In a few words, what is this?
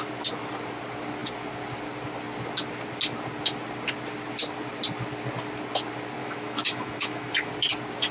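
chewing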